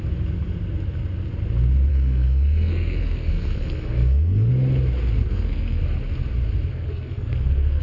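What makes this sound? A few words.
car engine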